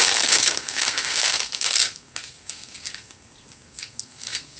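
Small plastic zip-lock bags of diamond painting drills being handled, crinkling for the first two seconds, then a few faint light ticks.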